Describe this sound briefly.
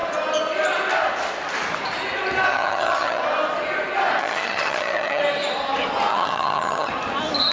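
Basketball game in a gym: players and spectators calling out over one another, with a basketball bouncing on the hardwood floor.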